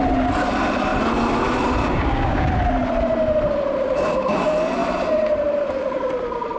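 Sur Ron X electric dirt bike's motor whining under way, with tyre and wind noise on a dirt trail. The whine's pitch drops in the last couple of seconds as the bike slows.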